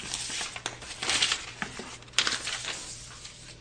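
A paper sewing-pattern piece rustling and crinkling as it is handled and laid flat on rayon fabric, in uneven rustles with a louder one about one and a half seconds in.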